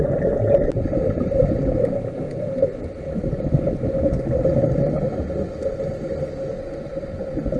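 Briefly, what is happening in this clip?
Muffled underwater noise picked up by a camera underwater.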